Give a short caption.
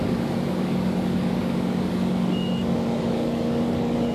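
Ski boat's engine running steadily at towing speed, with the rush of wind and water over the hull and wake.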